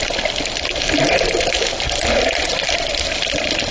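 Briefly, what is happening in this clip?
Sea water sloshing and gurgling around a snorkeler's camera, with scattered sharp clicks throughout.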